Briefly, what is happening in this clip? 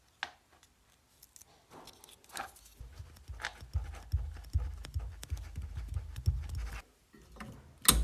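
Close handling of a plastic etching stencil being pressed and smoothed onto a mirror-polished steel hatchet head on a rubber mat: scattered light taps, rubs and crinkles.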